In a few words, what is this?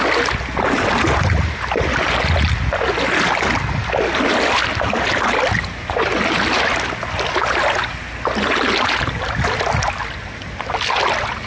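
wading footsteps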